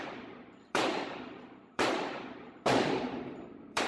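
Small .22 pistol fired five times, about one shot a second, each crack ringing off and fading in the echo of a concrete-walled indoor range.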